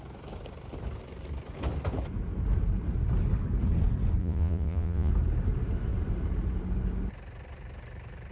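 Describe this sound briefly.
Ute's engine running as it crawls along a rough bush dirt track.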